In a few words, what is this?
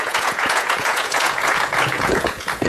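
applause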